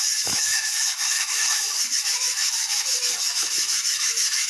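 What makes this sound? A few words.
scrubbing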